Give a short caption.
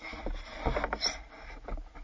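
Handling noise from a camera clipped to a pool skimmer pole as the pole and net are carried: irregular knocks, clicks and rustling over a low rumble.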